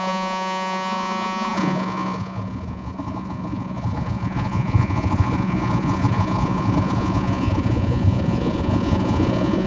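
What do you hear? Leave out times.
Pulling trucks' engines at high rpm under full load, dragging a weight-transfer sled. The supercharged engine runs flat out.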